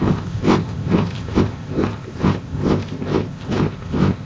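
Booted feet of a formation of pallbearers marching in step on concrete: a steady, even beat of footfalls a little over two a second.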